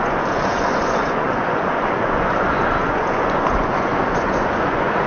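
Steady rush of fast-flowing river water.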